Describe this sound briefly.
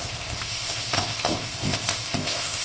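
Sliced sausages, ham and onions sizzling as they fry in a nonstick wok.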